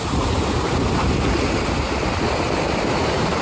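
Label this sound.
ocean waves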